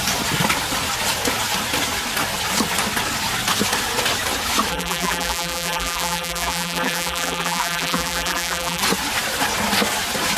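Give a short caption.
Running water splashing steadily while a cleaver pares a pineapple.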